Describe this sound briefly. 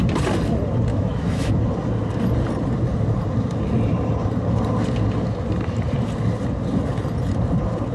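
Cabin noise of a Puyuma Express (TEMU2000) electric train running on the line: a steady rumble of wheels on rail, with a faint whine that slowly drops in pitch.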